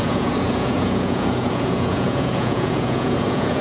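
Single-drum road roller's diesel engine running steadily.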